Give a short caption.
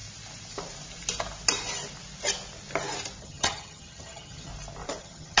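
Metal spatula stirring and scraping mixed vegetables in a frying pan.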